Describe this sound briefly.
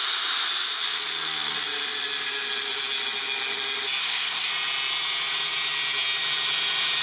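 Makita angle grinder with a thin cut-off disc cutting into the edge of a steel plate, a steady loud hissing grind.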